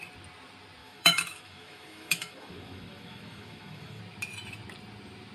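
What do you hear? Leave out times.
Spoon and fork clinking against a plate during a meal: four sharp clinks.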